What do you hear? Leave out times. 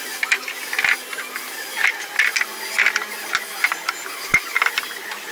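Wooden planks being handled and laid down side by side: faint, irregular light knocks and clacks of board against board.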